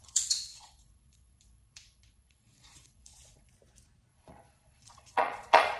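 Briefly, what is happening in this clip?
Canine nail scratchboard dragged over the floor in short scraping strokes.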